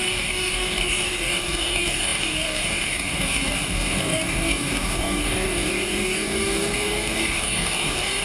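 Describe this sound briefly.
Onboard sound of a racing sport motorcycle's engine, its pitch climbing and dropping again and again as the bike accelerates and slows through the corners. A steady rush of wind noise runs underneath.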